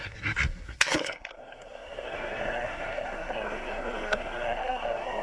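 Splashing and rushing water as the camera plunges under the surface, then, from about one and a half seconds in, the steady muffled whine of a boat motor heard through the water.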